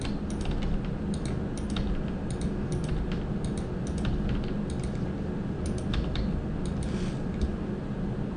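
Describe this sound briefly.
Computer keyboard keys and mouse buttons clicking now and then in an irregular scatter of short clicks, over a faint steady hum.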